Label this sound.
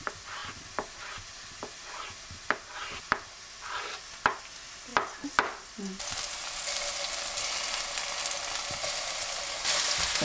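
frying pan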